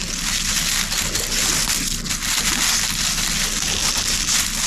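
Dry grass and dead leaves rustling and crackling as a hand pulls leafy wild greens from the ground. There are two sharp snaps, about two seconds in and near the end.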